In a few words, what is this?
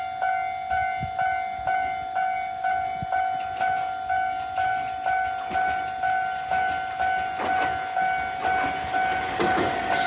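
level crossing bell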